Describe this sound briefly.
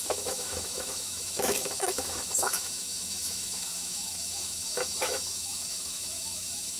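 Hand soldering of wires onto a small circuit board: scattered short clicks and taps from the iron and wires being handled, over a steady hiss.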